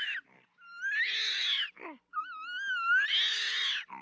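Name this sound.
farm animal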